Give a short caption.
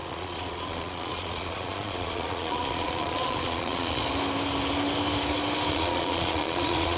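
Bachmann 2-4-2T Lyn large-scale model locomotive's electric motor, gears and wheels running on test rollers, with a faint whine that creeps up in pitch. It grows steadily louder as the voltage is turned up and the engine speeds up.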